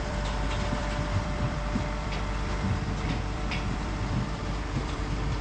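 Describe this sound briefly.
Tractor-drawn pumpkin harvesting rig with its conveyor running steadily, a hum with a couple of steady tones. Scattered sharp knocks sound over it.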